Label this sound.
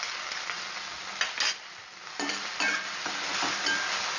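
frying food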